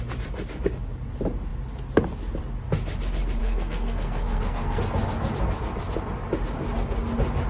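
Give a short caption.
A bristle brush scrubbed rapidly back and forth over a leather boot, making a steady rubbing.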